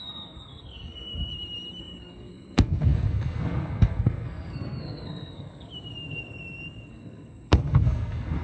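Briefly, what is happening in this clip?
Aerial fireworks display: about seven sharp booms of shells bursting, each rolling on in a long echo.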